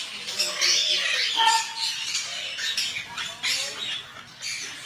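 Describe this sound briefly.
Parrots squawking and chattering: harsh, raspy calls come over and over.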